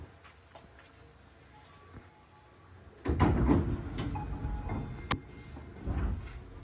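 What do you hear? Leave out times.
Tobu 50000 series electric train heard from inside the driver's cab as it runs slowly and draws nearly to a halt: a low running rumble that eases off.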